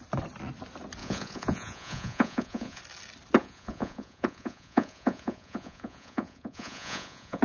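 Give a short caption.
Plastic bag liner rustling and crinkling, with scattered sharp crackles and knocks, as a cooler is lifted out of its cardboard box.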